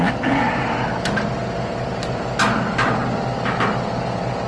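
A steady low mechanical hum with several sharp knocks and clanks, like metal parts or tools being handled.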